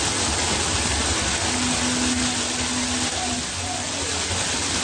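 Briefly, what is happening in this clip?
Breaded shrimp deep-frying in hot oil, the oil bubbling and sizzling steadily.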